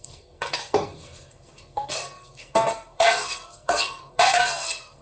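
A metal spoon knocking and scraping against a stainless-steel bowl, about eight clattering knocks, each leaving the bowl ringing briefly, as chunks of raw beef are scraped out into a pressure cooker.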